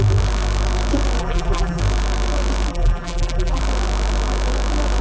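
Steady low electrical mains hum with a faint hiss underneath.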